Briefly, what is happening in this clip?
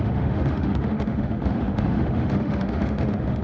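Rumble of a concrete high-rise apartment tower collapsing in an implosion demolition.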